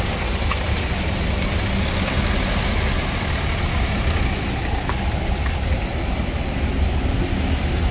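Car engines idling and creeping forward in a slow-moving queue: a steady low rumble of traffic.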